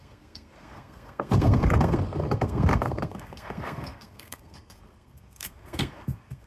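Rustling and muffled thumps of movement for about two seconds, then a few short, sharp clicks.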